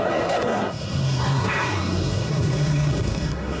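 Crowd noise, then from about a second in, city street traffic: engines running and a car horn giving a brief burst of short toots.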